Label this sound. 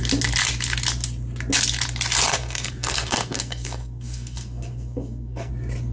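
card pack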